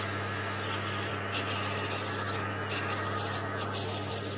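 Metal lathe running with a steady motor hum while a tool bit cuts the end of a spinning metal rod turned from a bolt. The cut comes as a hiss in several short spells, starting about a second in.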